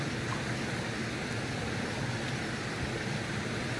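Steady rushing of flowing stream water, an even hiss with no separate splashes.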